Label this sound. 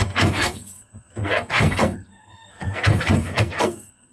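spot welder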